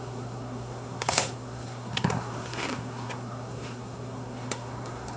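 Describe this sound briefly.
Scattered small clicks and taps.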